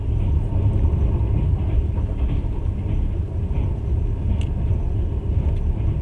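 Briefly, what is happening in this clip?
Passenger train running along the track, heard from inside the carriage: a steady low rumble from the wheels and running gear, with faint scattered clicks and rattles.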